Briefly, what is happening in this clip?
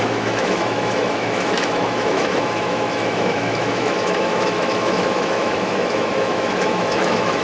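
Kubota MZ755 tractor's diesel engine and drivetrain running, heard from inside the closed cab, with a steady hum and mechanical rattling.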